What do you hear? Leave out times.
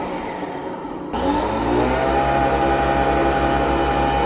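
Nespresso Vertuo coffee machine spinning the capsule to brew.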